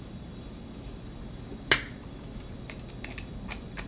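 Clicks from handling 3D-printed plastic parts and a small screwdriver: one sharp click about two seconds in, then several lighter clicks near the end as the screwdriver goes into screws in the printed part.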